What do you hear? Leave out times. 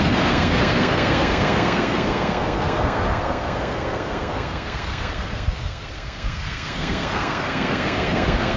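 Sea waves breaking and washing up a shingle (pebble) beach and draining back through the stones.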